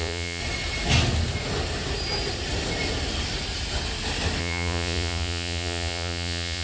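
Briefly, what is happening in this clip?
Freight train tank cars rolling slowly past: a steady low rumble of wheels on rail.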